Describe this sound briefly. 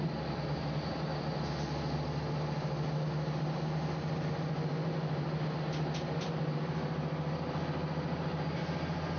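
Scania L94UB Wright Solar single-deck bus heard from inside the saloon, its diesel engine working hard under load with a steady low drone.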